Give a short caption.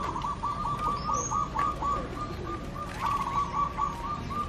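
Caged zebra doves (perkutut) cooing.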